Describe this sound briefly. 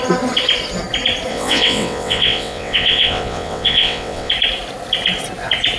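Bush ambience.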